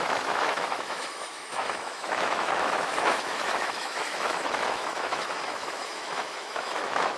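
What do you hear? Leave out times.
Sikorsky MH-60 Seahawk helicopter lifting off and flying away: a dense rushing of rotor and turbine noise that rises and falls in level.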